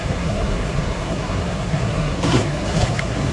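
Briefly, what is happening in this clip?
A vehicle driving on a snowy road, heard from inside the cab: a steady engine and road hum.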